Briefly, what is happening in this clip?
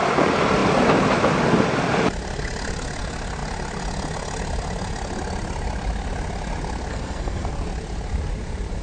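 Nilgiri Mountain Railway train running, its wheels clattering on the track.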